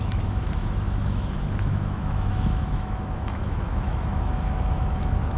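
Steady low rumble of engines from the parked trucks and traffic around the freight yard, with a faint steady hum over it. A few light footsteps click now and then.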